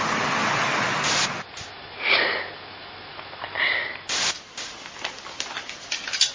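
Domestic cat meowing twice, short calls about two and three and a half seconds in, the first falling in pitch. Before them is a steady rushing noise, and after them scattered light clicks and taps.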